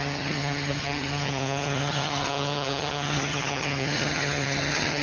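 Multirotor camera drone flying overhead: a steady propeller buzz that holds its pitch, with a hiss above it that sweeps slowly as the drone moves.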